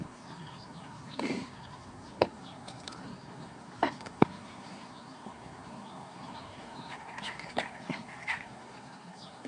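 A deerhound lurcher pup making a few sharp clicks and taps as it moves about on concrete paving, nosing and mouthing eggshell; two of the clicks come in quick succession just before halfway. Birds chirp faintly in the background.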